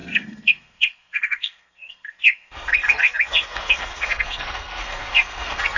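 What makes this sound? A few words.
growl and birds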